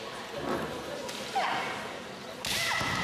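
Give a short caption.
A kendo bout: bamboo shinai clacking and striking, feet stamping on a wooden floor, and the fencers' kiai shouts.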